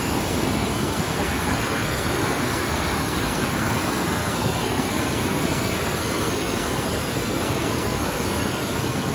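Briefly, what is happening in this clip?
Level 6 whitewater rapids of the Niagara River rushing: a loud, steady, unbroken wash of water noise.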